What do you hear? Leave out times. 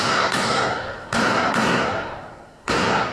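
A hammer driving a wire nail into a narrow pine strip: about sixteen sharp, ringing strikes in three bursts.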